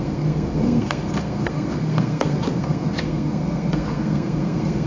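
Light clicks and scrapes of a metal knife and fork cutting baked puff pastry in a metal pie tin, with a sharper clink near the end, over a steady low hum.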